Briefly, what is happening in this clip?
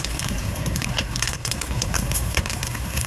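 Wood campfire crackling, with many irregular sharp snaps and pops from the burning logs. A steady low rumble of wind on the microphone runs underneath.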